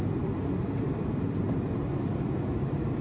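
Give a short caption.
Cabin noise of a Boeing 737-900ER cruising at altitude: the steady, low drone of its CFM56-7B turbofan engines and the airflow over the fuselage, unchanging throughout.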